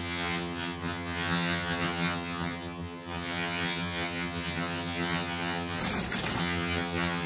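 Kitchen tap running steadily into a stainless steel sink as broccoli is rinsed under it.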